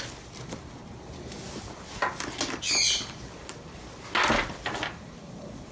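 Handling noise from a nylon laptop backpack: fabric rustling and a brief zipper-like rasp about two and a half seconds in, then a sharp thump about four seconds in as the bag is turned over and set down on the table.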